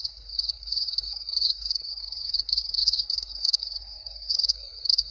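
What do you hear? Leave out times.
Crickets chirping as night ambience.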